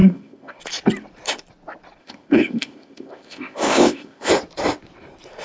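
Close-miked eating sounds: noodles slurped in several short, hissy pulls, mixed with biting and chewing.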